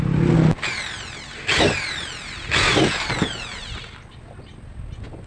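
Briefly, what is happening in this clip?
Corded electric drill boring into a plywood sheet in three short bursts, the motor whine falling in pitch as it winds down after each.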